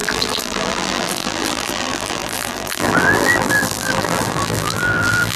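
A man whistling a wandering tune from about halfway in, over the wet swishing of a paste brush scrubbed across a paper billboard poster. A few light knocks come before it.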